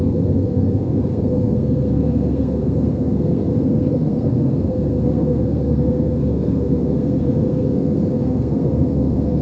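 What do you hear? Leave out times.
Steady cabin roar of an Airbus A320-family airliner in flight: engine and airflow noise heard from a window seat over the wing, with a steady hum running through it.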